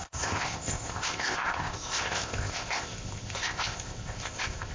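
A horse nosing at a board on a dirt paddock floor, making irregular soft scuffs, clicks and rustles as it searches for treats, over a low wind rumble. A faint high chirp sounds three times.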